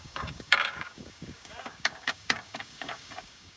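Plastic push-pin trim fasteners on a car's carpeted trunk liner being unscrewed and pulled out by hand: a string of small, irregular clicks and knocks, the sharpest about a second in.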